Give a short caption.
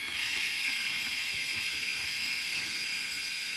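LEGO electric motors whining as a LEGO robotic arm moves, the pitch gliding up and down as they speed up and slow down.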